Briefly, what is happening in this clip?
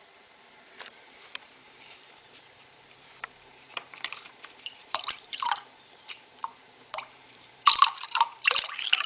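Bleach dribbling and dripping into a glass measuring cup in irregular drops and small splashes, poured a little at a time to reach a set weight.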